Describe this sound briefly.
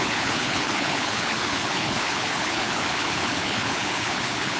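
Rain falling steadily on leaves and plants, an even hiss without let-up.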